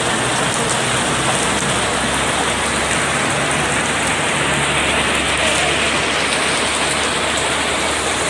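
Heavy rain falling steadily on umbrellas, plastic sheeting and standing floodwater, with scattered sharp drop ticks.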